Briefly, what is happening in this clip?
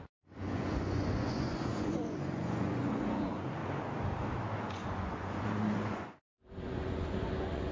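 Mercedes-AMG GT R Pro's twin-turbo V8 running at low speed among city street traffic.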